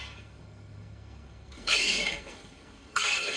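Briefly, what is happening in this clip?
Long-handled metal spatula scraping and turning chopped vegetables in a large iron wok, in three strokes.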